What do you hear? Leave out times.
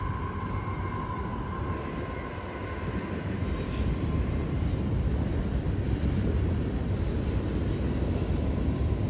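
Freight train cars rolling across a railway bridge.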